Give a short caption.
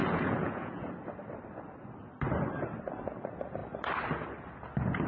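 Gunfire in an armed clash at night.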